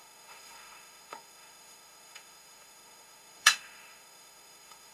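Metal spoon clinking against an enamel pot of sliced-cucumber salad as it scoops, with faint scattered clicks and one sharp clink a little past halfway that rings briefly.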